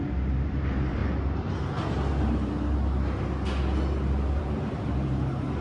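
Steady low drone of heavy machinery running, with a constant deep hum.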